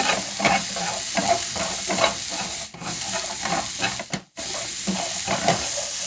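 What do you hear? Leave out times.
Vegetables sizzling in a non-stick frying pan as they are stir-fried with wooden chopsticks: a steady hiss with frequent light clicks and taps of chopsticks and vegetables against the pan.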